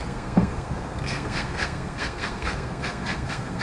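Hair-cutting shears snipping through a mannequin's hair in a quick run of about a dozen short, crisp cuts, roughly five a second, with a soft knock about half a second in.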